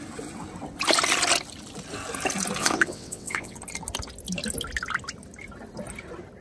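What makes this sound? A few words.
water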